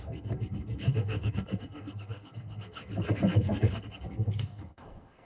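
Colored pencil scratching on sketchbook paper in quick back-and-forth shading strokes; it stops suddenly about four and a half seconds in.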